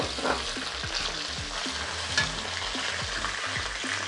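Browned sliced onions and freshly added curry leaves sizzling steadily in hot oil in a metal wok, with a wooden spatula scraping and stirring against the pan.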